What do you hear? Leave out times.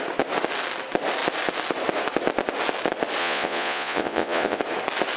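Aerial fireworks going off: a dense, unbroken run of sharp bangs and crackles.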